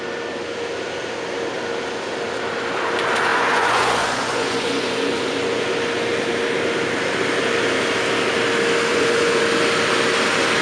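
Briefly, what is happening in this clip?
Railway maintenance-of-way machines and a hi-rail truck passing close by on the track, their diesel engines running over a rolling rumble of wheels on rail.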